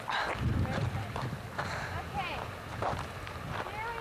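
Wind buffeting the camcorder microphone in a constant low rumble with irregular gusts, under brief indistinct voice fragments and a sharp knock about three seconds in.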